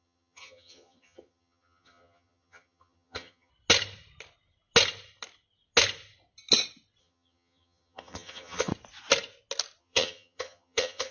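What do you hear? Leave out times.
A hammer nailing iron shoes onto a cattle's cloven hooves.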